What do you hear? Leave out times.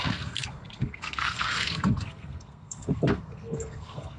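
Water sloshing and splashing in irregular swishes, with a few short sharp knocks among them.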